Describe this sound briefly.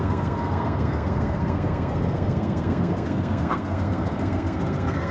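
Steady engine and road noise of a vehicle travelling on the road.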